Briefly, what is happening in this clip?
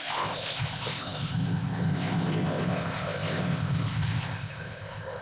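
Clear plastic bag crinkling and plastic raffia rustling as the bag is gathered and tied around a plant pot, with many small sharp crackles.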